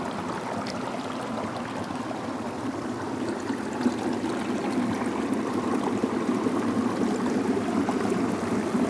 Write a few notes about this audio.
parcours de l'huveaune sur son premier mètre vers la mer, Course of the huveaune sur son premier mètre towards the sea